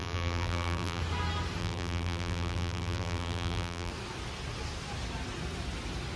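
Heavy rain falling steadily, with a low engine hum that stops about three seconds in.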